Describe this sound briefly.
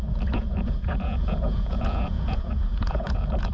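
Heavy wind buffeting on the microphone over the rush of water under a planing windsurf board, with frequent short slaps and splashes of spray as it skims choppy sea.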